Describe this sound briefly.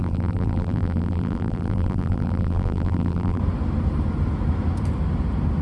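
Steady road and engine noise heard inside the cabin of a moving car, a low, even drone that holds constant throughout.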